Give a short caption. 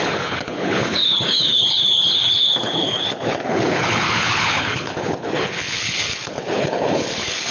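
Aerial fireworks bursting overhead in a dense, continuous barrage of bangs and crackling.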